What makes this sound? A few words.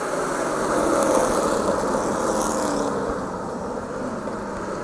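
race cars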